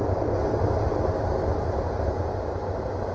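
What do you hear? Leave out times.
RV propane furnace running.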